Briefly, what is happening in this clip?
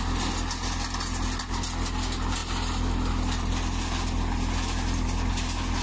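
Four-fan thresher running steadily, a loud continuous mechanical whir over a steady low engine hum.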